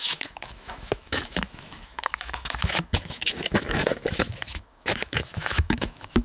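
Foil butter wrapper being peeled open and handled, crinkling and rustling with many sharp, irregular crackles.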